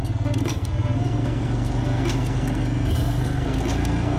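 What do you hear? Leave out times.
Motorcycle engine running at low riding speed, heard from on the bike.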